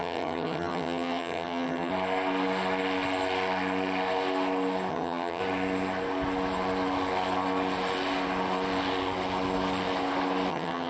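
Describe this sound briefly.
IA-58 Pucará's twin Turbomeca Astazou turboprop engines and propellers running on the ground while the aircraft taxis.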